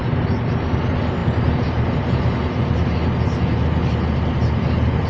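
Heavy truck driving at motorway speed, heard inside the cab: a steady, low drone of engine and road noise.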